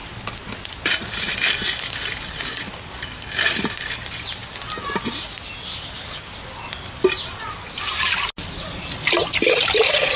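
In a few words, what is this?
clay pot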